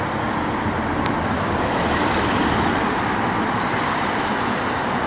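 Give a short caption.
Road traffic: cars passing on the road alongside, each one swelling up and fading away, about four passes over a steady background of traffic noise.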